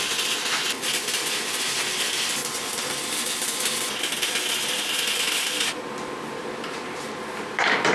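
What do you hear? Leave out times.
Arc welding on steel tubing.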